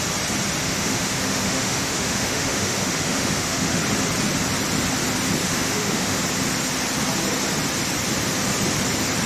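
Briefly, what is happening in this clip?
Steady hiss of workshop background noise, even and unchanging.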